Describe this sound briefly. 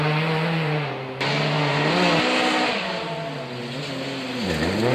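Rally cars driven flat out on a gravel stage, one after another. Their engines rev high and drop back again and again through gear changes and lifts, with tyre and gravel noise as the cars slide through the corners.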